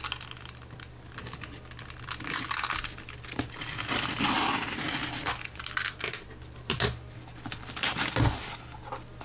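A blade being drawn through packing tape on a cardboard shipping box: scraping and crinkling of the tape, with scattered sharper knocks of hands and tool against the cardboard in the second half.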